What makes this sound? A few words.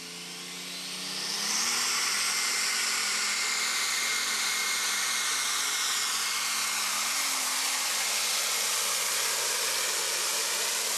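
tractor engine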